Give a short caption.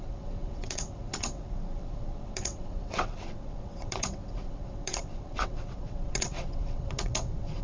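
Computer keyboard being typed on: single keystrokes and short runs of key clicks at an irregular pace, over a low steady hum.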